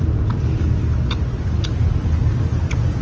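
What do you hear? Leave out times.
Steady low rumble of city road traffic.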